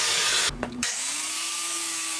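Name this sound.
band saw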